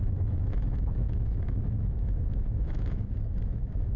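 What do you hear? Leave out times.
A car driving, its engine and tyres making a steady low rumble as heard by an in-car camera.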